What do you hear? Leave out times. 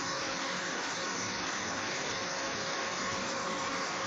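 Loud, steady noise of large V-type marine diesel engines running in a ship's engine room, with a faint steady whine over it.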